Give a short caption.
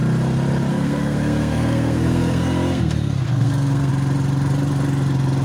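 Motorcycle engine of a Philippine tricycle (motorcycle with sidecar), heard from the sidecar, running under load on a climb.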